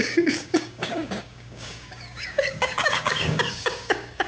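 Men laughing and chuckling in short bursts, mixed with several sharp clicks and knocks, most of them in the second half.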